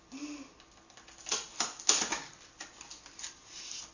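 A small cardboard box being slit with a little box-cutter knife and pulled open: a run of sharp scraping and crackling clicks, loudest a little after halfway, with cardboard flaps rustling.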